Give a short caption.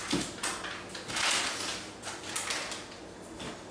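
Kitchen handling noises.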